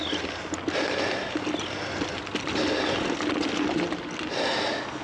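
Mountain bike rolling along a dirt trail: steady tyre noise on the ground with scattered clicks and rattles from the bike over bumps.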